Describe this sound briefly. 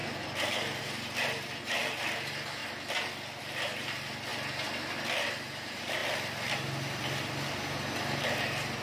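Forage chopper running steadily with a constant motor hum.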